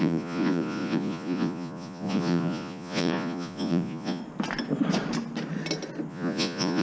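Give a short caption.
Hand tools working on metal scrap motor parts: an irregular run of metallic clicks, rattles and clinks.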